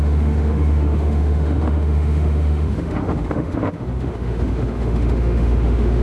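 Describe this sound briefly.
A vehicle engine running steadily while on the move.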